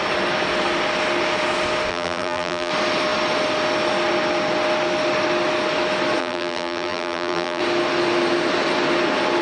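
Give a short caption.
Jet airliner engines running steadily.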